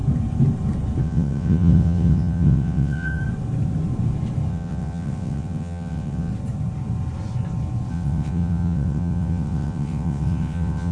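Passenger train rolling slowly into a station, heard from inside the car: a steady low running rumble with a faint steady whine above it, and one short high squeal about three seconds in.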